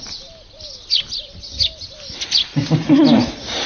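Small birds chirping repeatedly in the background, short high chirps a few times a second. About three seconds in comes a brief, louder, low voice-like sound.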